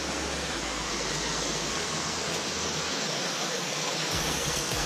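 A small stream cascade pouring into a rock pool: a steady rush of falling water.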